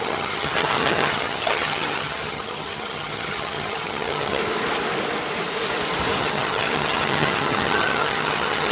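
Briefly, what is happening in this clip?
Ocean surf washing up a shore.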